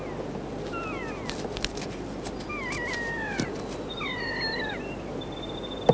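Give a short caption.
Keas calling: several short, falling, wavering cries in small groups.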